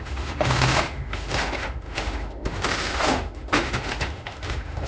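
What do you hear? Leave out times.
Baking paper lining a metal baking tin rustling and crinkling as it is rubbed and pressed into the corners by hand while butter is spread over it, in irregular scratchy strokes.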